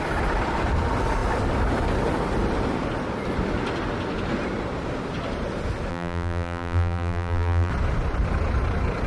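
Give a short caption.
Street traffic.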